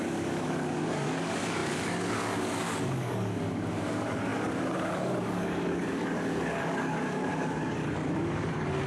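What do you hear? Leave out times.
Dirt-track race car engines running hard around the oval during hot laps. Several engines overlap, their pitch rising and falling as they lap.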